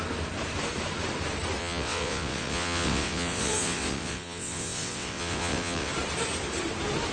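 Freight train of covered grain hopper cars rolling past close by: a steady rumble and rattle of steel wheels on the rails.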